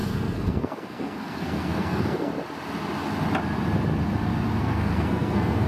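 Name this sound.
diesel engine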